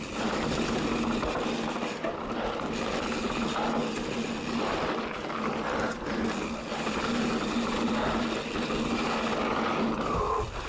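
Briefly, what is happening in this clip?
Full-suspension mountain bike descending dry, hard-packed, dusty dirt singletrack: continuous tyre noise over the ground.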